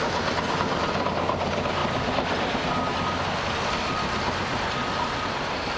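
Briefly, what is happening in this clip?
Tracked bulldozer's diesel engine running steadily as it works sand, with a faint steady whine over the engine noise.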